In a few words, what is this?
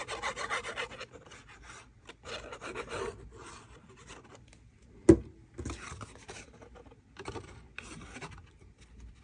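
glue bottle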